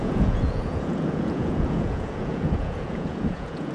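Wind buffeting the microphone, with the wash of sea water below the pier.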